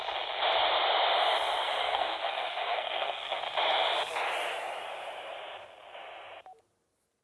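FM receiver hiss from a handheld transceiver's speaker listening to the SO-50 satellite downlink, a steady, loud, narrow-band rush with no clear voice in it. It cuts off abruptly near the end.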